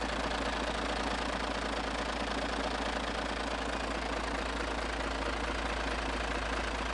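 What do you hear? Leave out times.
Hino J08E straight-six turbodiesel truck engine idling steadily, heard up close in the open engine bay.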